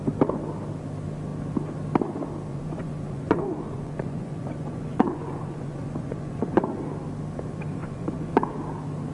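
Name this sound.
tennis ball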